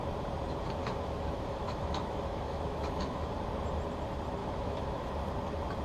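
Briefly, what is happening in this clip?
A hand carving blade cutting into a hard rock maple burl: scattered sharp clicks and small scrapes at irregular intervals as shavings come off, over a steady background hiss.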